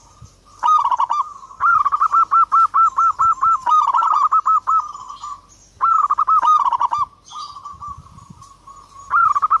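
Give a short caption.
Zebra dove (perkutut) singing.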